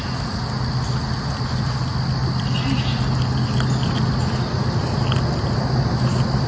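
Steady outdoor insect chirring, a constant high whine, over a low steady hum.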